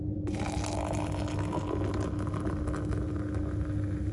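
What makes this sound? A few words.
pouring water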